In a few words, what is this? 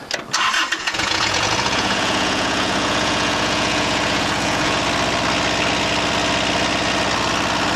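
tractor engine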